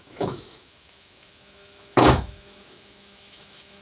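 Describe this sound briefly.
Irregular knocks, clunks and rattles as a car radiator is worked loose and pulled out of the engine bay.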